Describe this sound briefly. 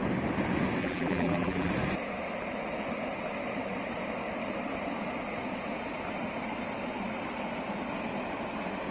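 Water rushing steadily over a small rock cascade into a pool.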